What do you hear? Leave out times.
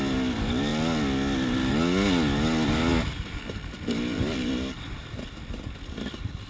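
KTM 300 EXC's single-cylinder two-stroke engine revving up and down again and again as the dirt bike is ridden hard.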